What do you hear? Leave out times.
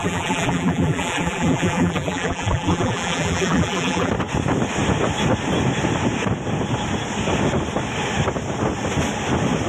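Train running at speed, heard from on board: a steady rumble with a fast, continuous clatter of wheels on the rails.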